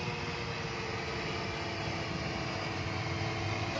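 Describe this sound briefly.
Heavy-lift multirotor drone's propellers humming in flight, growing louder as it approaches.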